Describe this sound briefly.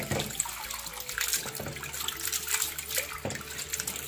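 Tap water running into a bowl of peeled prawns in a sink, with hands swishing and rubbing the prawns in the water.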